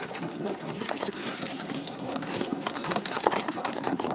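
Water splashing and sloshing in a fishing boat's live well as a landing net is swept through it and lifted out, with a run of sharp splashes and knocks from about two seconds in.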